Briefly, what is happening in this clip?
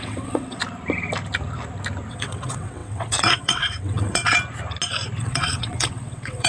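Eating sounds: scattered sharp clinks against a ceramic plate and mug.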